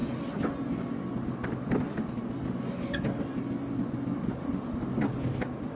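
Hydraulic excavator's diesel engine running steadily, with a few sharp knocks and clicks from the machine as it works.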